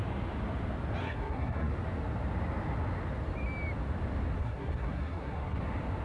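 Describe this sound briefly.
Steady low rumble of the jet engines of Boeing 757 and 737 airliners moving on the ground.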